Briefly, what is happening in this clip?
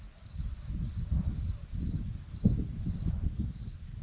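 Crickets chirping in a steady, evenly pulsing high trill.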